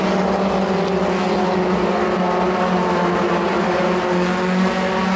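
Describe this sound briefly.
Several mini stock race cars' four-cylinder engines running laps on a dirt oval. Their pitch rises and falls as the cars accelerate down the straights and lift for the turns, with several engines sounding at once.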